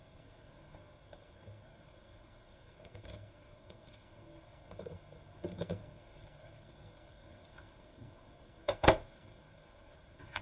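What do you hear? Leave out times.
Metal tweezers clicking and scraping while picking small parts out of a foam tray and a plastic box of screws and nuts: scattered sharp taps, with a few brief rustling scrapes.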